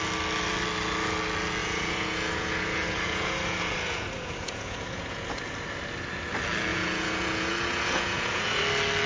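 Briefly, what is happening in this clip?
Small RC model tug boat's motor whining steadily as it runs across the pond. Its pitch and strength shift a few times as the throttle is changed.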